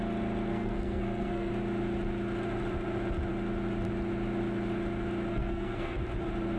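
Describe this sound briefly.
Car engine drone and road noise heard from inside the cabin while driving at steady speed on an open road.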